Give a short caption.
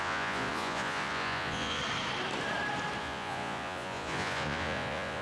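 Tennis ball struck by a racket and bouncing on a hard court: a few sharp hits.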